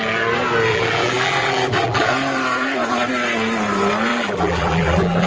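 SUV engine revving hard under full throttle as it speeds over sand and charges up a steep dune, its pitch rising and falling with the throttle.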